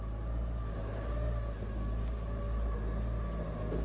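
Mini jet boat's 110 hp, 1053cc Yamaha four-stroke engine running steadily, a low rumble with an unchanging pitch.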